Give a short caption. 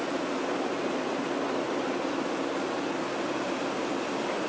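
Cabin noise of a Lockheed L-188 Electra in flight: the steady, deep drone of its four Allison turboprop engines and propellers.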